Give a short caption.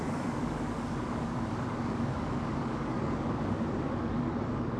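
Montreal Metro Azur (MPM-10) rubber-tyred train pulling out of the station.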